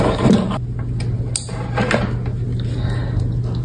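A few sharp, light clicks over a steady low hum.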